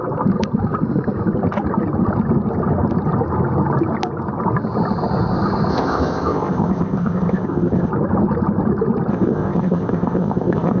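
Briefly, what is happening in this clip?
Underwater sound of a scuba diver breathing through a regulator, heard through a camera housing: a steady low wash of bubbles and water noise.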